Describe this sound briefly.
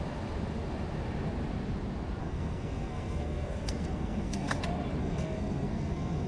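City street traffic heard from a moving bicycle: a steady rumble of cars and buses mixed with wind on the microphone, with a few short clicks.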